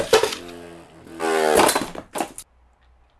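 Dread Fafnir Beyblade bursting apart in a plastic stadium: sharp clacks about a third of half a second in, then a pitched whirring rattle as the loose pieces and the remaining top spin and skid, ending in a few clicks.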